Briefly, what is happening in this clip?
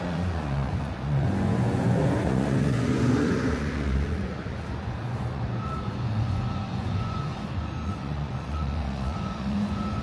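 Street traffic.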